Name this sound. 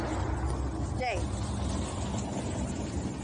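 rumble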